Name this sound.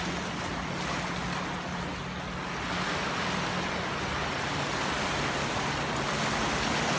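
sea waves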